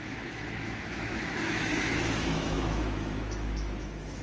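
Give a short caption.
A car driving past on the street.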